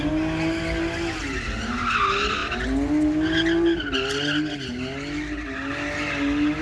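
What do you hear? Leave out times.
Car engine held at high revs, its pitch wavering up and down, with tyres squealing as the car spins donuts in a burnout.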